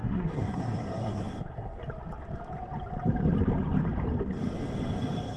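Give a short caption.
Scuba diver breathing through an Atomic regulator.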